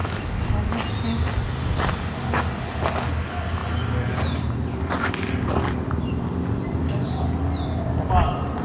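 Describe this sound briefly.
Footsteps on loose gravel, with scattered sharp clicks of stones over a steady low background rumble and faint indistinct voices.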